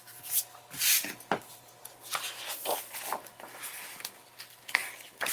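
Loose sheets of coloring-book paper rustling as they are handled, slid and laid flat by hand, in a string of short crackles; the loudest come about a second in.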